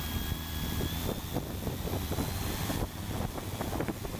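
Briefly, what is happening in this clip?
Multirotor drone, the FY690 hexacopter's six brushless motors and propellers, heard from its onboard camera: a steady propeller hum under a high motor whine that wanders slightly in pitch.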